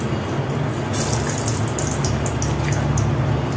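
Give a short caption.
Whole bitter gourds (karela) slid one after another into hot oil in a kadhai, the oil sizzling and crackling around them.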